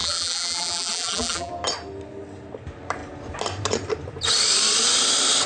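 Cordless drill driving screws through metal angle brackets into a cabinet panel: two runs of about a second and a half each, the motor whine rising as each one starts, with small clicks between.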